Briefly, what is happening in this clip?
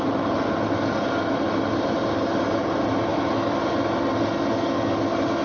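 Claas Lexion combine harvester at work: a steady drone from its diesel engine and threshing machinery.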